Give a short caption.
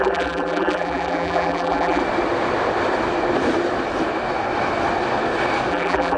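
Train running steadily at speed on the rails, heard from inside its rear cab: a constant rumble of wheels on rail with a faint high whine and occasional light clicks over rail joints.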